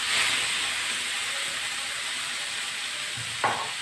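Yogurt-marinated chicken pieces sizzling in hot oil in a kadai, a steady hiss, with one short knock near the end.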